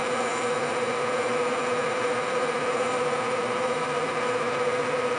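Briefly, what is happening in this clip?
Bridgeport milling machine running a 3/8-inch end mill that cuts a slot into 1-inch welded steel tubing: a steady machine hum with a strong steady tone and the noise of the cut.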